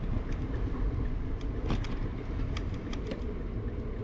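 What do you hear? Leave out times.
Bicycle rolling along a paved path: a steady low rumble of wind on the microphone and tyre noise, with scattered short clicks and rattles.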